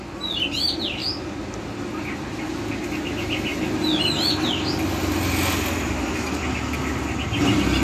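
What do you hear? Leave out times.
White-rumped shama singing: short phrases of rising and falling whistles mixed with quick clicking notes, coming in scattered bursts with pauses between them, over a steady low background rumble.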